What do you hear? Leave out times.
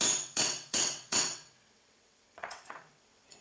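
A hammer tapping a metal rod set on a wine bottle's cork, driving the cork down to just under the rim of the glass neck.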